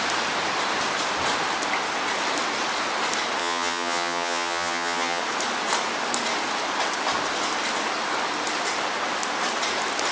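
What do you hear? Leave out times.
Steady rain falling, an even hiss dotted with many small sharp drop ticks.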